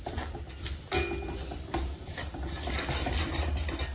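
A metal spoon scraping and stirring a dry, thick mix of fried onion, flour and spices around an iron kadhai, with a rasping sound at each stroke. A sharp knock against the pan comes about a second in.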